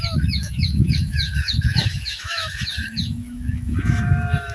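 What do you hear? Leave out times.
Bird calling outdoors.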